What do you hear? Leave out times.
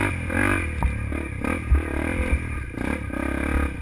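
Dirt bike engine revving up and down as the rider opens and closes the throttle through the turns, heard from the rider's helmet.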